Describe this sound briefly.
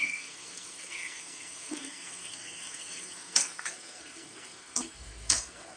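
A steady hiss as raw chicken pieces cook in masala in an aluminium kadai on a gas stove.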